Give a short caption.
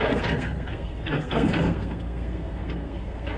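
Sumitomo 490 excavator's diesel engine running with a steady low hum while it digs.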